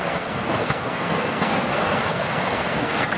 tondatei.de: cala llombards
wellen, meer, bucht, brandung